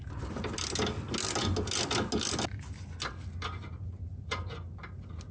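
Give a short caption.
Hand tools working a sway bar end-link nut under a car.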